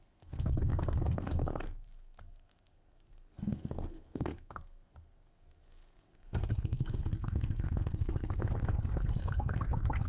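Low gurgling, bubbling water sound in three irregular bursts, the longest filling the second half.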